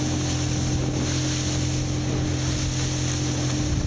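Motorboat running steadily at speed: a constant engine hum over the rush of water churning in the boat's wake.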